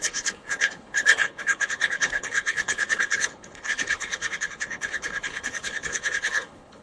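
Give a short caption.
220-grit sandpaper rubbed by hand back and forth against wood, easing an edge in a tight curve.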